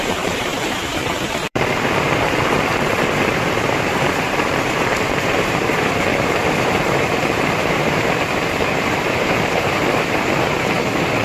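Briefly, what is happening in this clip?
Rain falling steadily on garden foliage and lawn: a dense, even hiss.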